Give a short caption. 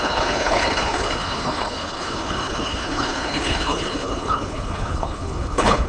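Kintetsu Ikoma funicular cable car running along its track: steel wheels rumble and squeal on the rails under several high, steady whining tones.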